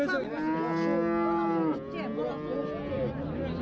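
Cattle mooing: one long, loud call lasting about a second and a half, starting about half a second in and cutting off suddenly.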